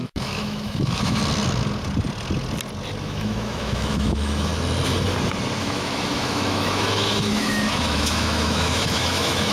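Zetor 16145 tractor's diesel engine running as it pulls a slurry tanker away, growing gradually louder as it draws nearer.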